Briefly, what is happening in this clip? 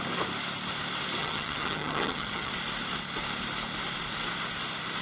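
A steady engine drone and rushing noise, muffled by a GoPro's waterproof housing, as a kayak is towed. A few sharp knocks come through.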